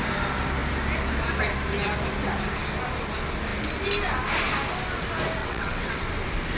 鹽埕區中原里, Kaoshiung City - In the restaurant
In the restaurant, Traffic Sound
Kaohsiung City, Taiwan